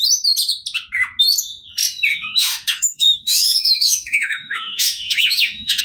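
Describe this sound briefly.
Oriental magpie-robin singing nonstop.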